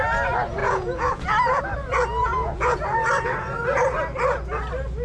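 A team of sled dogs yipping, whining and barking all at once, many short overlapping calls rising and falling, over a steady low rumble.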